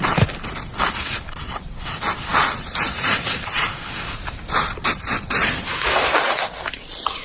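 Bare hands brushing and scraping packed snow off a mound to uncover a buried tray, in a run of short, uneven scrapes.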